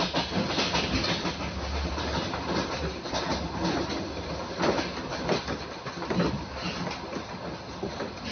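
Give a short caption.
Moving passenger train heard from inside the carriage: steady running noise and rattle.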